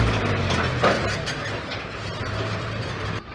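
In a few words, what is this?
truck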